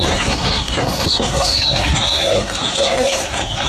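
A litter of German shorthaired pointer puppies suckling at their mother: short high squeaks about twice a second, a few lower drawn-out whimpers, and soft wet suckling clicks.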